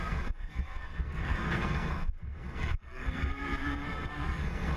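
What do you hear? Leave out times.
Motocross dirt bike engine under hard racing throttle, heard from the rider's helmet: the revs climb and fall over and over with gear shifts and throttle changes.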